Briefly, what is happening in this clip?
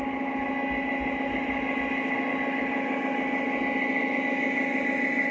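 Lionel Legacy GP30 model diesel locomotive running on track with its train of passenger cars: a steady hum with a high whine over it, growing gradually louder as the train draws near.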